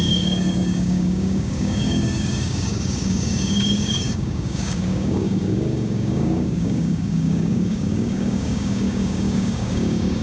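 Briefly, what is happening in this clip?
ATV engines running steadily at idle and low revs close by, the pitch drifting a little up and down.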